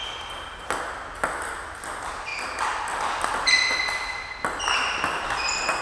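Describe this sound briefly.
Table tennis rallies: the ball clicking off the paddles and the table, each hit with a short high ping, in quick irregular runs broken by short pauses between points.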